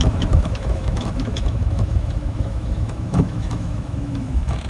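Golf cart driving slowly over grass: a low steady rumble with scattered short clicks from the cart.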